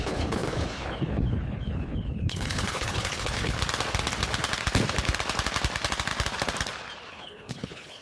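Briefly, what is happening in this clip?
Daytime ground-level firecracker battery (batteria sanseverese) going off: a dense, rapid crackle of bangs like machine-gun fire.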